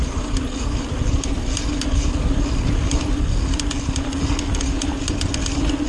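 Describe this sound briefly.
Trek Fuel EX mountain bike rolling along a dirt singletrack: a continuous low rumble of wind and tyre noise on the camera's microphone.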